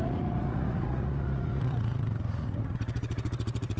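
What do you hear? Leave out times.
Yamaha 700 ATV's single-cylinder engine revving up and down repeatedly.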